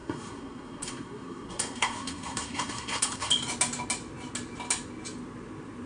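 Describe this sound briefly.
A spoon scraping and clinking inside tin cans as thick condensed cream of chicken soup is spooned out into a plastic mixing bowl: clusters of quick taps and scrapes with short pauses between, and a few single louder knocks.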